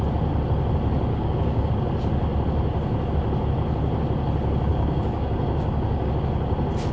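Interior sound at the rear of a 2004 Neoplan AN459 articulated transit bus: its Caterpillar C9 ACERT inline-six diesel running with a steady, even rumble. A faint short rattle or click comes about two seconds in and again near the end.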